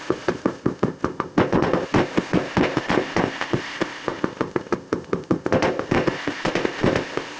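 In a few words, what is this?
firework cake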